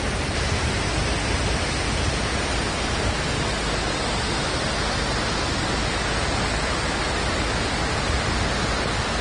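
A steady, even rushing hiss at a constant level, with nothing standing out from it.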